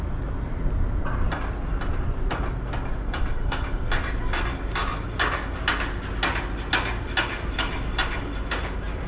Weymouth harbour, Dorset, UK - Sunday afternoon on Weymouth harbour